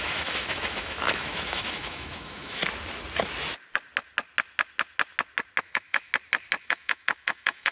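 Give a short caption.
A Mora Bushcraft Black carbon-steel knife cutting into a wooden stick to carve a notch.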